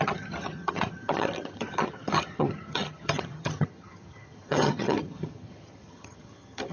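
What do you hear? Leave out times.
Metal kebab skewers clinking and clanking against a steel tray and a steel charcoal grill, in irregular clusters of sharp metallic knocks. One clank near the three-quarter mark is the loudest.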